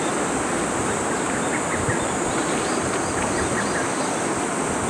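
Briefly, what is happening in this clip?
Steady outdoor hiss of insects chirring in the riverside greenery, over the low wash of slow river water and paddles dipping.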